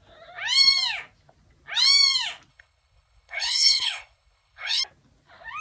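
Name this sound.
kitten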